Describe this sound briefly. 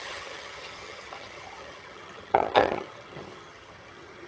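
Masala-coated mutton sizzling in hot oil in an aluminium pressure cooker as water is poured in, the stage where water goes in after the meat has fried in the oil.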